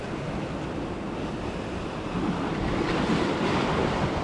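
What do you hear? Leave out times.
Ocean surf washing and breaking against shoreline rocks, a steady rush with wind buffeting the microphone.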